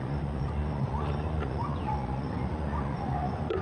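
Birds chirping in short, scattered calls over a steady outdoor hiss, with one sharp click near the end.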